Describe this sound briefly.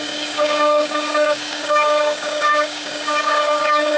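CNC router spindle running with a steady whine as its bit carves a relief pattern into a wooden panel.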